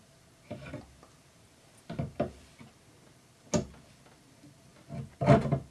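Parts of a quarter-scale statue knocking and scraping together as a leg piece is worked into its socket on the base: a handful of short knocks and rubs, the loudest about five seconds in.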